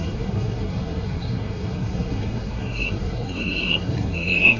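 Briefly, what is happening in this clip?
Common nightingale singing in a high wind.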